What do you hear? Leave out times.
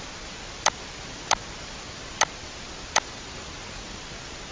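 Computer mouse button clicking.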